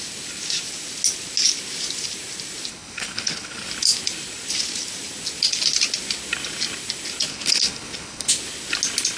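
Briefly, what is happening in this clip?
Snap-ring pliers and a steel c-clip (snap ring) clicking and ticking as the clip is spread and worked onto a T-10 transmission mainshaft, with a few brief metal scrapes. The clip is a slightly thicker one, fitted to take up the mainshaft clearance. The clicks are faint and irregular.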